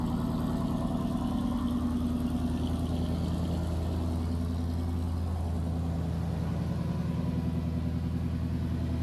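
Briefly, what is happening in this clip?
Supercharged 5.0 V8 of a Shelby Terlingua Mustang idling steadily on a cold start.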